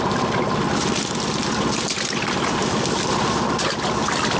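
Small outboard motor idling steadily, a low even running, with a few light clicks.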